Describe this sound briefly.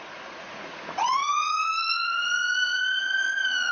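Fire engine siren.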